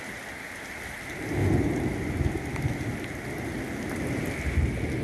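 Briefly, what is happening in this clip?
Steady rain falling and hissing on a wet road.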